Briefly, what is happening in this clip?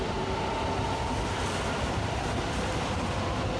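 Keikyu twelve-car limited express train pulling out along the platform, its motor whine climbing slowly and steadily in pitch as it gathers speed over the rumble of the wheels.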